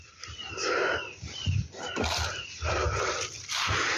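Footsteps crunching and rustling through dry leaf litter in uneven, repeated swells.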